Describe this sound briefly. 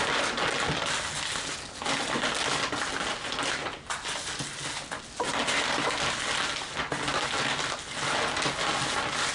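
Plastic wrap and a zip-top freezer bag crinkling as wrapped packs of raw meat are handled and slipped into the bag. Scattered light taps and brief rustles come first.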